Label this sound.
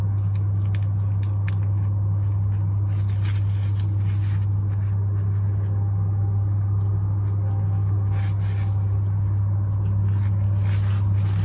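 bread cutting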